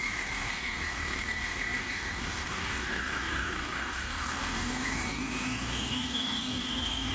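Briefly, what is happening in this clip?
1992 Ford 7.8-litre 210 hp inline-six diesel engine running.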